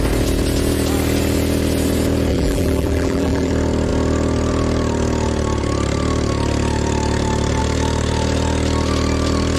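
An ATV engine idling steadily, holding an even pitch.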